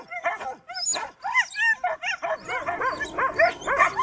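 Many Alaskan huskies in sled harness barking and yelping at once, short overlapping calls several a second that grow denser from about halfway. This is the clamour of sled dogs waiting to run; they fall quiet once they are running.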